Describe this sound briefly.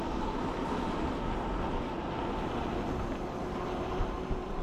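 Electric bike riding on wet pavement: wind rushing over the microphone and tyres hissing, with the hub motor's faint steady whine drifting slightly in pitch as speed changes under pedal assist.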